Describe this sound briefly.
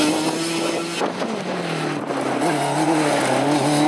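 Racing engines of hillclimb competitors, in quick cuts. First a superkart's engine holds a steady high note.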